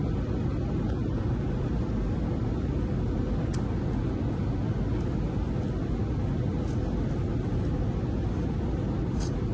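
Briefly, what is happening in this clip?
Steady low rumble of a jet airliner's cabin in flight, the turbofan engine and airflow heard from a window seat.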